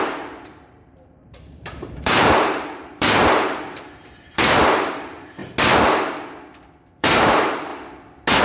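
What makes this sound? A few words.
gunshot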